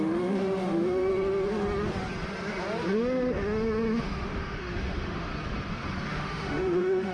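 Small 50 cc two-stroke Jawa motorcycle engines running at high revs, their pitch rising and falling as they rev and shift, with a second engine note coming in near the end.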